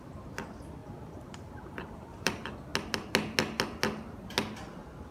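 Metal tip of a screwdriver tapping on a ceramic tile floor: a few scattered clicks, then a quick run of about ten sharp taps over two seconds in the middle.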